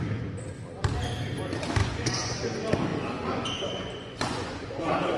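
A basketball bouncing several times on the sports-hall floor, with indistinct players' voices around it.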